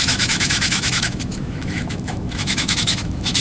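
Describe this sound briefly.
Sandpaper, 220 grit, rubbed by hand over a small piece of metal on a wooden V-board: runs of rapid rasping strokes with short pauses between.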